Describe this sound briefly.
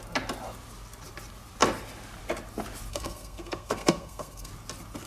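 Scattered small clicks and taps of a screwdriver working at the screws of the heater screen vents on a classic Mini's dashboard, metal on metal, over a low steady hum.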